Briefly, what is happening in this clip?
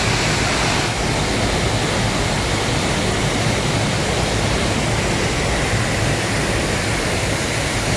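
Steady rushing of a waterfall pouring into a rocky mountain pool.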